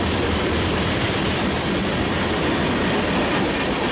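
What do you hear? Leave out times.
Norfolk Southern manifest freight train cars rolling past: a steady loud rumble of steel wheels on the rails, with clickety-clack at the rail joints.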